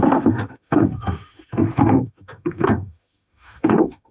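About five heavy knocks on a wooden boat's planking, roughly a second apart.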